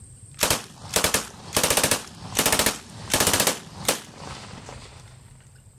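Thompson M1A1 submachine gun firing .45 ACP: a single shot, then four short bursts of full-auto fire, and a last single shot, over about three and a half seconds.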